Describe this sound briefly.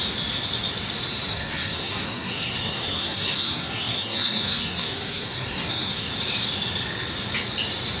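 Crickets chirping faintly, two different high-pitched pulsing calls overlapping throughout.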